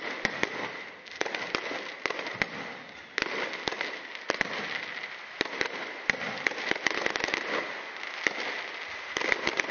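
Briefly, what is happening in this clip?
Aerial fireworks shells bursting overhead in quick succession with dense crackling.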